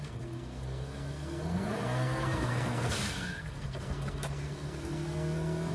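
Turbocharged VAZ-2108 engine heard from inside the cabin, rising in pitch as the car accelerates. Near three seconds in there is a break with a short hiss at a gear change, then it climbs again.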